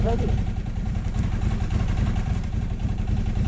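OSM SM1000 snowmobile engine running steadily at low revs while the stuck machine fails to move off in deep snow.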